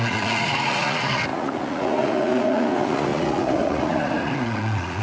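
Ferrari F12's 6.3-litre V12 with its Onyx F2X exhaust idling with a steady low note. About one and a half seconds in, the engine note rises and falls once as the car pulls away, then settles back to idle.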